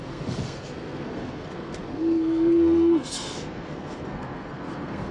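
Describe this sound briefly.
Road and tyre noise inside the cabin of a Tesla Model Y as it accelerates.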